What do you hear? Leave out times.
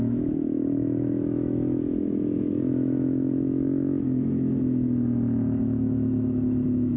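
Honda MSX 125 (Grom) single-cylinder engine running under way at fairly steady revs. Its pitch dips and climbs back several times as the throttle is eased and reopened.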